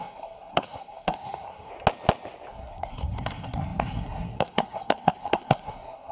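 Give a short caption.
Rapid pistol fire from a compensated STI 2011 open-division pistol in .38 Super: dozens of sharp shots in quick pairs and strings separated by short breaks.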